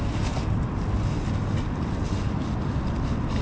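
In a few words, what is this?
ambient noise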